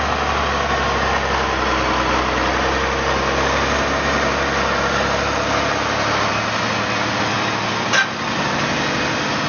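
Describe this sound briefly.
Diesel engine of a loaded logging truck pulling a tree-length load on a pole trailer, driving slowly past.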